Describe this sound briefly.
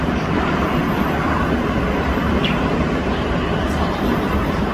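Steady low rumble of distant vehicles, even in level with no single pass standing out.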